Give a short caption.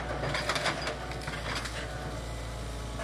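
Hitachi tracked excavator's diesel engine running steadily under work.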